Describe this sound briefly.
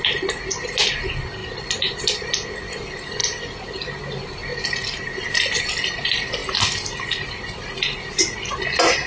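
Sliced potatoes shallow-frying in oil in a stainless steel pot: a faint sizzle broken by sporadic sharp pops of spattering oil.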